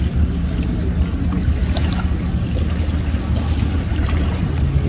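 An engine idling steadily, a low even hum, with wind noise over it.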